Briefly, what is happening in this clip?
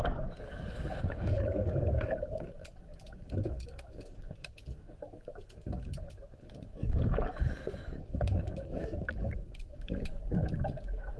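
Underwater sound of a diver's breathing regulator.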